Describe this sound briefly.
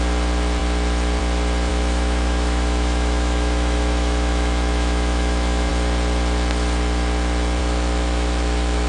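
Steady low electrical mains hum with many overtones, under a layer of hiss; nothing else is heard.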